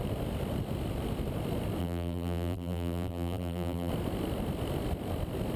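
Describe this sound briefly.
Wind rush and the electric motor of a Multiplex EasyStar II RC glider in flight, picked up by its onboard GoPro as a steady low rumbling noise.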